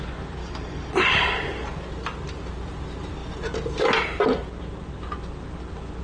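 The back case of a Bell & Howell Super 8 film projector being worked loose and lifted off by hand. A short scrape comes a little over half a second in, then a few light clicks, and a quick cluster of clacks and knocks around three and a half seconds in as the case comes free of the chassis.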